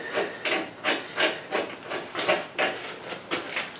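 A quick series of short scraping, rubbing strokes, about three a second, from hand work at a bolt on a cast-iron bracket on the lathe bed.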